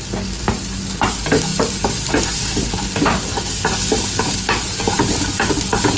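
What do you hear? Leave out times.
Minced garlic sizzling in hot oil in an aluminium pot, with a wooden spatula stirring and scraping and tapping against the pot in many quick clicks.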